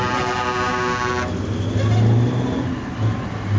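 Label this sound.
truck horn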